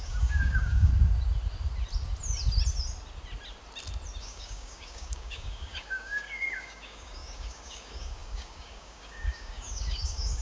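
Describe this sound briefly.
Woodland ambience of scattered short chirps and calls from small birds.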